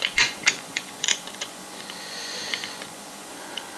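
Sharp clicks and light knocks of the parts of a Leon Paul-style upright fencing reel being handled during reassembly, a quick run in the first second and a half with the loudest about half a second in, then a few scattered ticks.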